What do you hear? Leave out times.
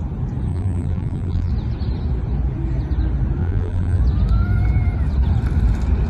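Birds chirping again and again over a steady low rumble.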